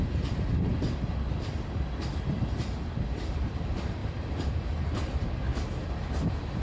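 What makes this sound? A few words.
freight train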